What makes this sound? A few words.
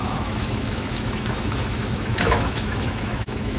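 deep frying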